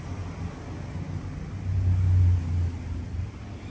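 A steady low rumble that swells louder for about a second around two seconds in.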